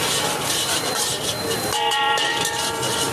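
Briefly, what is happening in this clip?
Steel ladle scraping and knocking against a wok as vegetables are stir-fried over a high gas flame, with constant sizzling.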